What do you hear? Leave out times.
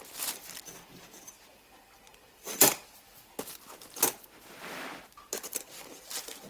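A steel rule and a marking pen handled on fabric while cutting points are marked out: scattered sharp clicks and knocks.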